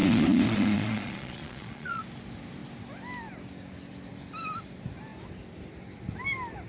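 A motor vehicle's engine hum fading away in the first second or so, then a few short, high calls, two of them clear rising-and-falling cries a few seconds apart, with faint chirps in between.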